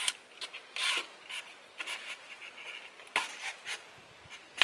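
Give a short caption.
Bamboo poles being handled and lashed onto a bamboo frame: irregular rubbing, scraping and rustling of bamboo and binding strips.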